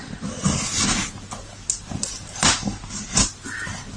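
Cardboard parcel being handled and worked open by hand: quiet scraping and rustling, with two sharp clicks in the second half.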